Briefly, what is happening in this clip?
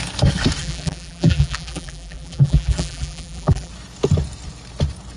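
A silicone spatula and tongs stir and turn saucy baked chicken drumsticks in an enamel roasting pan, giving irregular knocks, taps and soft squelches.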